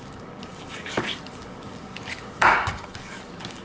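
Kitchen knife cutting raw chicken breast into small pieces, the blade knocking on a round wooden cutting board a few separate times, the loudest knock about two and a half seconds in.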